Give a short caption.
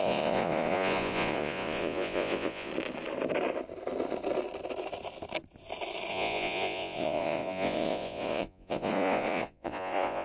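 A glass marble rolling across wooden floorboards, heard through the wood by a contact microphone.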